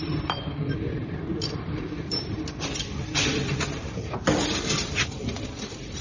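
Hand tools and steel steering parts clinking and scraping as a new tie rod end is fitted, in scattered short clicks, a few with a brief high ring, over a low steady rumble.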